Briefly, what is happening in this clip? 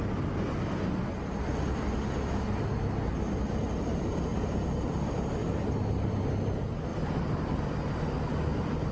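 Ducati Scrambler Sixty2 motorcycle's air-cooled L-twin engine running steadily at expressway cruising speed, under heavy wind and road noise.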